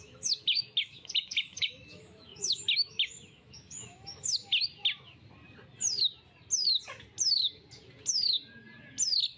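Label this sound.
shrike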